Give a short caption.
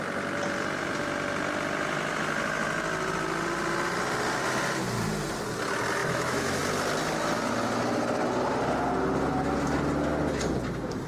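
Engine of a small tourist road train driving slowly toward and past, its engine note growing steadily louder as it comes close.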